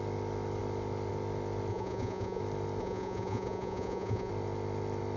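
Steady electric hum of an aquarium filter pump: a low drone with several fixed tones above it, unchanging throughout.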